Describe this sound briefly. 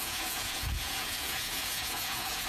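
A sanding sponge block rubbed back and forth under light pressure over the iMac G3's hard plastic inner bezel, a steady rasping as it knocks down the rough spots on a repaired crack.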